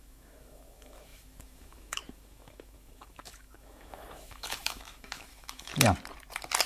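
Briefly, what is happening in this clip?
Chewing of a grape Hi-Chew fruit chew, with scattered soft mouth clicks.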